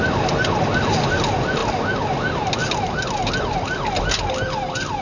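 Police car siren in fast yelp mode, its pitch sweeping up and down about three times a second, over the steady road noise of a car at speed in a pursuit.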